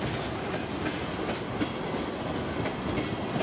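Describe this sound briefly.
Freight train of railway tank wagons rolling past close by.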